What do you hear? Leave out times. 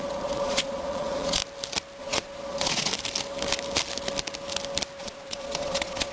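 Pet rabbit gnawing on a woven dried-grass hut, the strands snapping between its teeth in an irregular run of quick, crisp clicks, over a faint steady hum.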